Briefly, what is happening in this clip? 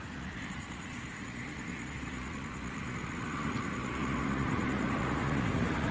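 Cars passing on a road.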